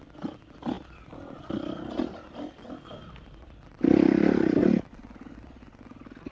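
Dirt-bike engines running at low speed with scattered pops, then a loud burst lasting about a second, about three and a half seconds in, before dropping back to a low rumble.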